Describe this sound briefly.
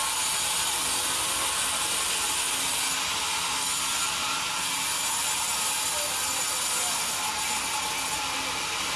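Band sawmill's blade cutting lengthwise through a log on the carriage: a steady hiss of sawing with the machine running.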